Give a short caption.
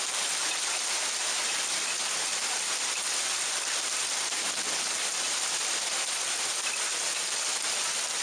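Torrential rain falling steadily: a dense, even hiss with scattered ticks of drops hitting nearby surfaces.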